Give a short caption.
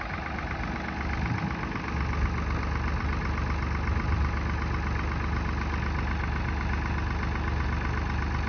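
A 1995 Ford New Holland 4630 tractor's three-cylinder diesel engine idles steadily while the front loader is worked.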